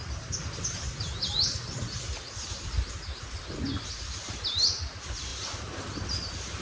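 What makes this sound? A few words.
rooster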